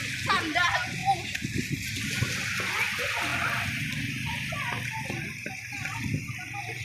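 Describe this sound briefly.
Small waves breaking and washing up on a sandy shore, a steady rush of surf.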